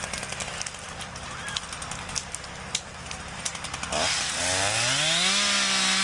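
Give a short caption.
Chainsaw running at a low idle.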